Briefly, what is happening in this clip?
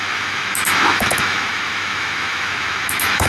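Scattered clicks of a computer mouse and keyboard over a faint steady hiss.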